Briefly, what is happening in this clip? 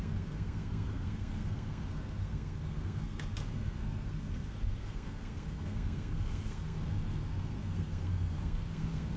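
Inside a car driving on a rain-soaked highway: a steady low rumble of engine and tyres with a hiss of spray from the wet pavement, and a few sharp clicks spread through it.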